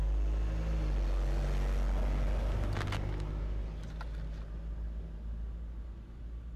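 A motor vehicle's engine running close by as it passes, a loud low rumble that fades over the last few seconds. A few light clicks come near the middle.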